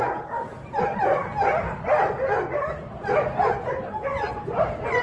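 Mixed-breed dog whining and yipping in a quick run of short, high, wavering calls.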